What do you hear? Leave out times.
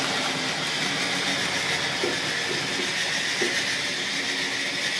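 Model railway train with a rake of tank wagons running on its track.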